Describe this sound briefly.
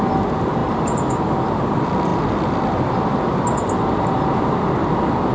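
Steady low outdoor rush of ambient noise.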